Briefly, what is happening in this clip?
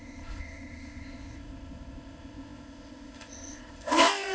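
A heavy glass jar full of coins and paper coin wrappers being handled, with a few sharp clicks and light taps.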